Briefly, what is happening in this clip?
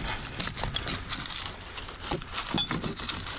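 Dry leaf litter and twigs crackling and rustling as a gloved hand digs through them, with scattered small knocks and clicks.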